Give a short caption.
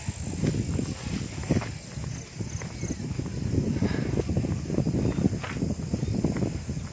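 Insects chirring faintly in the background at dusk, under uneven low rumbling noise on a phone microphone carried by a walking hiker.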